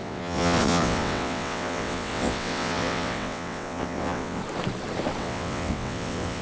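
Sea waves washing and wind blowing, with a whoosh that swells up about a second in and a few faint knocks.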